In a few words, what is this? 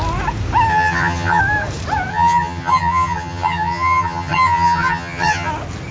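puppy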